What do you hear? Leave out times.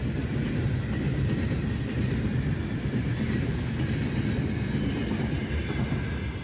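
Freight train gondola wagons rolling past close by, wheels rumbling and clacking over the rail joints, with a faint high wheel squeal that comes and goes.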